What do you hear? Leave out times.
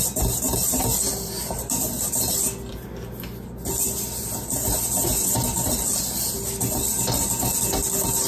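A whisk stirring dry biscuit ingredients (flour, baking powder, sugar and salt) in a mixing bowl, with quick irregular scraping and tapping strokes.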